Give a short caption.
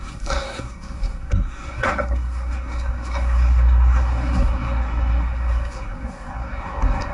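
Small clicks, taps and scrapes of a hand screwdriver and small parts as a screw is driven into a model car's engine bay frame.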